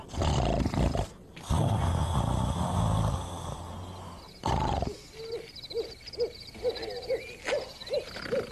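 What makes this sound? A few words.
snoring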